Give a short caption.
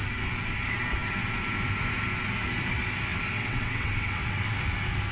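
A White Knight tumble dryer and a front-loading washing machine running together: a steady low motor hum with drum rumble.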